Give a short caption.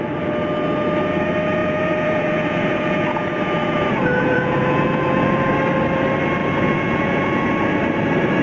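A heavy vehicle's engine running steadily with a loud drone and a whining tone.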